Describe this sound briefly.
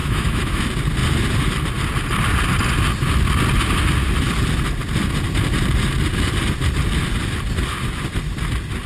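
Steady rush of wind and water aboard a J30 sailboat heeled hard under sail, with wind buffeting the deck-mounted camera's microphone.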